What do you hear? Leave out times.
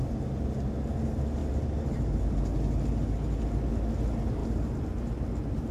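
Steady engine and tyre rumble of a car being driven, heard from inside the cabin.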